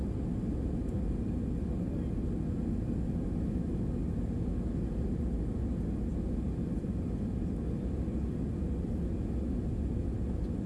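Steady low rumble inside the cabin of an Airbus A318 airliner rolling slowly along the runway before its take-off roll, its jet engines running at low thrust. The level stays even, with no spool-up.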